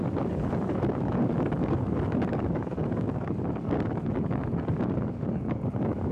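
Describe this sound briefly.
Steady, loud wind rush buffeting the microphone of a Vespa 300 Sei Giorni scooter on the move, with the scooter's running and road noise underneath.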